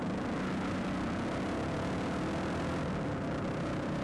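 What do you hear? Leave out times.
Motorcycle engines running at a steady cruise during a group ride, heard from among the moving pack, under heavy rushing wind noise.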